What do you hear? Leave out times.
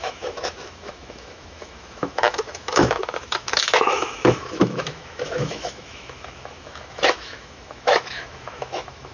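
Hobby knife blade cutting and scraping through tape on a cardboard-and-plastic toy package, heard as irregular short scratches, scrapes and clicks with light packaging crinkle.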